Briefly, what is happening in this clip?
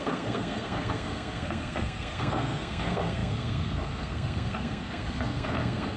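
Volvo 210B tracked excavator's diesel engine running steadily under load, with irregular metallic clanks and knocks as the bucket works rocky ground.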